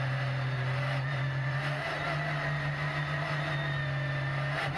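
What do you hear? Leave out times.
Porsche 911 GT3 R race car's 4.0-litre flat-six engine heard from inside the cockpit, fading in and running at low, fairly steady revs.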